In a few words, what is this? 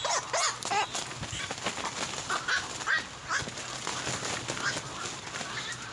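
heron chick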